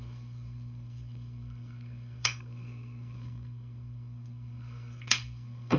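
Plastic acrylic craft-paint squeeze bottle being handled: two single sharp clicks about three seconds apart, typical of its flip-top cap snapping, then a quick run of smaller clicks and knocks near the end, over a steady low hum.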